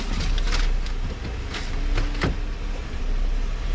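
Jeep engine idling, heard from inside the cabin as a steady low rumble, with a few light clicks and knocks, the sharpest about two and a half seconds in.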